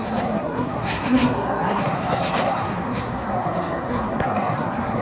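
Graphite pencil scratching on paper in a run of short, quick strokes as a signature is written; faint.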